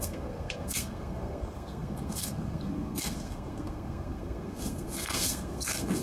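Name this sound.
footsteps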